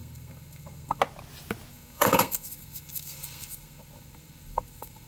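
Small sharp clicks and taps of a watchmaker's tools working on a mechanical watch movement, with one much louder short clack about two seconds in.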